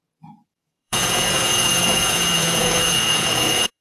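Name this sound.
bench grinder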